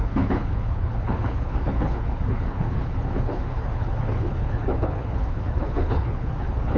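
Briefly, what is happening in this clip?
Electric commuter train running along single track, heard from inside the cab: a steady low rumble of the wheels on the rails, with irregular clicks as the wheels pass over rail joints.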